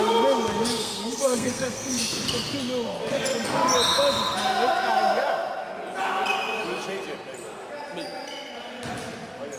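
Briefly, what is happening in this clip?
A basketball being dribbled and bounced on a gym floor during play, repeated hard bounces ringing in a large, echoing gym, with players' voices calling out over it.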